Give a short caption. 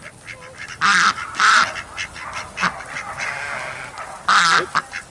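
A flock of domestic ducks quacking.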